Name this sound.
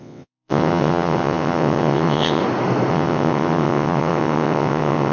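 noise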